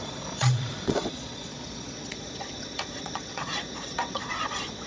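A bottle of liqueur set down with one sharp knock about half a second in, followed by faint, scattered small clicks and taps.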